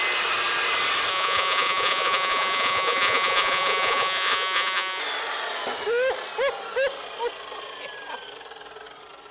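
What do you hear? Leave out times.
Evolution S355MCS metal-cutting miter saw starting up with a rising whine.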